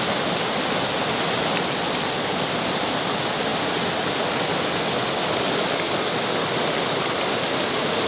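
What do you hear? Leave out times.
Waterfall pouring down two broad rock steps: a steady, unbroken rush of falling water.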